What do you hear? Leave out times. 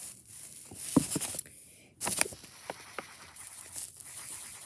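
Lined paper rustling and crinkling as it is handled and pressed flat on a board, with a few light taps and clicks.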